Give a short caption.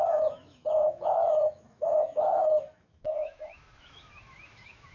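A dove cooing.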